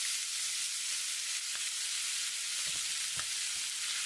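Loud, steady sizzling of diced pork, marinated with garlic, parsley and white wine and dusted with flour, in very hot frying oil as it is slid into the pan from a cutting board. A few faint clicks sound through it.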